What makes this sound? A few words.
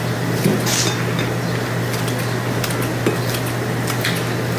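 scissors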